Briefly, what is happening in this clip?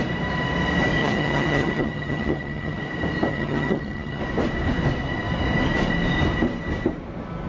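Long Island Rail Road M7 electric multiple-unit train rolling alongside the platform, its wheels clicking over rail joints under a steady rumble.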